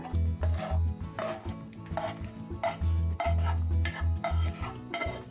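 A spatula scrapes a sticky caramelized banana and walnut mixture out of a frying pan into a plastic bowl of cake batter, with a short scrape or plop every second or so.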